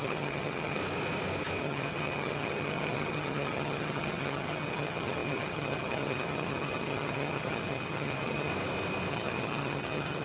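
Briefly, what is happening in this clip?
Refrigeration condensing unit running: the Copeland compressor's steady hum under the rush of the condenser fan, with a faint, steady high whine.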